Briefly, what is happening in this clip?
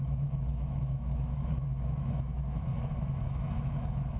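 Steady loud rush of wind and road noise from a bicycle ridden at race speed on wet roads.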